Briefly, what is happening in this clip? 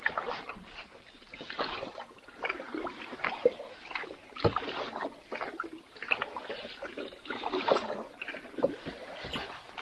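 Canoe paddle strokes.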